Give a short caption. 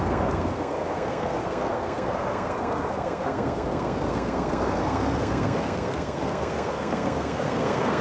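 Off-road vehicle's engine running at speed, mixed with heavy wind noise on the microphone.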